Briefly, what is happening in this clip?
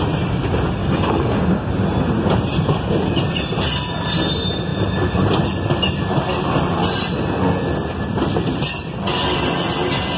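Herzog ballast hopper cars of a freight train rolling past, a steady rumble and rattle of steel wheels on the rails, with a faint high wheel squeal now and then.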